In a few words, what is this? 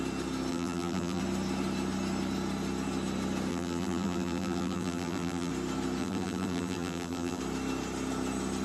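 sawmill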